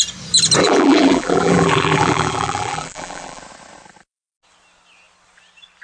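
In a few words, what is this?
songbird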